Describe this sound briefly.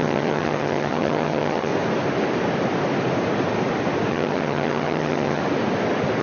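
McKenzie River rapids rushing steadily over rocks in a shallow forest channel.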